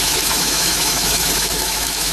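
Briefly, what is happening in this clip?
Rump steak sizzling in hot oil in a thick-based frying pan.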